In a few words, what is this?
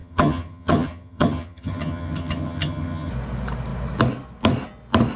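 hammer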